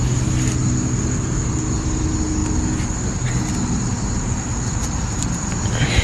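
Steady outdoor background of a continuous high insect trill, with a low steady hum underneath.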